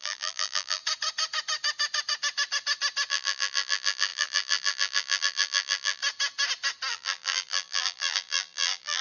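A red junglefowl hen gives the 'koi' call, the call a hen uses to attract a rooster. It opens with a longer note, then runs into a fast, even train of short clucking notes, about six a second, which space out slightly near the end.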